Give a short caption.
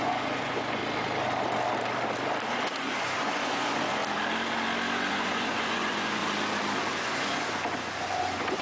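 ATV engine running. First a quad crosses standing water.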